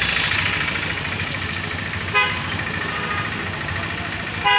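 Street traffic running steadily, with two short vehicle horn toots, one about two seconds in and another near the end.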